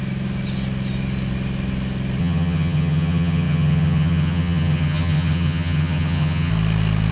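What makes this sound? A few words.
tractor engine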